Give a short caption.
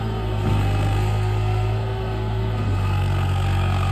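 Swaraj 855 FE 4WD tractor's three-cylinder diesel engine working hard, hauling a fully loaded trolley over soft ground.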